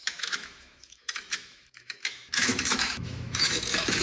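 Metal coin slide of a coin-operated Maytag laundry machine clattering with coins as it is worked by hand: a few separate rattles, then a longer dense metallic clatter that stops sharply near the end.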